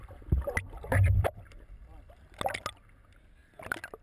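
Water sloshing and splashing around a camera held at the sea surface, in irregular bursts with low thumps.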